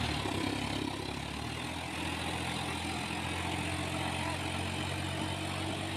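Swaraj 855 tractor's three-cylinder diesel engine running steadily under load as the tractor works a tilled field, with an even low hum.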